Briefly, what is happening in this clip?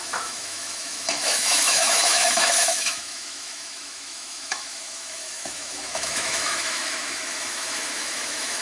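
Onions, garlic and ginger frying in oil in a large aluminium pot, stirred with a metal spoon that clinks against the pot.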